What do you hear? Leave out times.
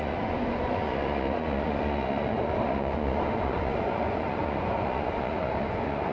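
Alstom Metropolis metro train heard from inside the carriage while running between stations in a tunnel.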